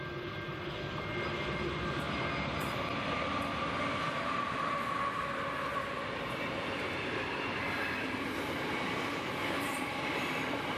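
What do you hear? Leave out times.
Diesel-hauled loaded grain train passing close by.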